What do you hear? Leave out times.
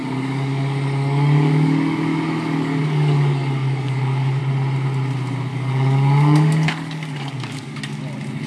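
The V8 engine of a Unimog revving up and falling back several times under load while it drags a bundle of cut branches.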